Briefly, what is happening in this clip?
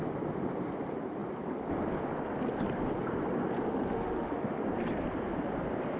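Fast, rocky mountain trout stream rushing.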